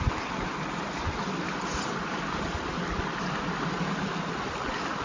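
Small rocky creek running over stones, a faint steady rush, with a few soft low bumps.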